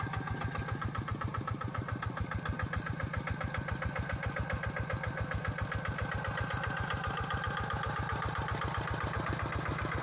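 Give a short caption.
Kubota RD65 single-cylinder diesel engine of a two-wheel hand tractor running steadily under load as it works a waterlogged rice paddy.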